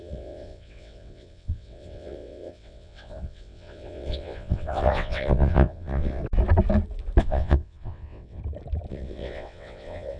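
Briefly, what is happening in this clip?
Water noise heard through an underwater camera's housing: a steady low rumble with muffled swishing swells as the camera moves through the water.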